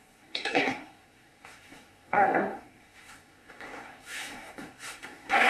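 Uncooked rice grains poured out of a glass clattering and scattering onto a tiled floor in two short pours, followed by light handling knocks. Near the end a CLEANmaxx cordless cyclone stick vacuum switches on, its motor whine rising briefly as it spins up and then running steadily.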